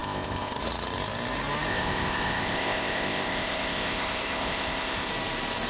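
Two-stroke petrol cut-off saw (a Stihl saw) running at high revs. About one and a half seconds in its abrasive disc bites into scrap metal, adding a steady high-pitched grinding whine.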